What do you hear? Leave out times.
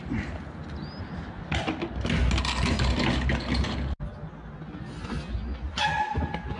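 A 20-inch trials bike knocking and clattering on stone steps: scattered sharp knocks from hops and landings.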